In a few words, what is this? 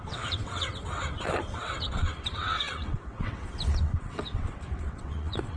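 chicken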